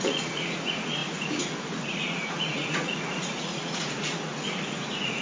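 Springtime songbirds chirping steadily in short, repeated calls, with a few faint clicks and knocks of fishing gear being handled.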